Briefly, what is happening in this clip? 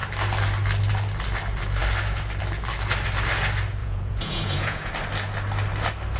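Plastic wrapper of a Maggi instant-noodle packet crinkling as it is handled and shaken over a pot. Dry noodle bits patter into the water, over a steady low hum.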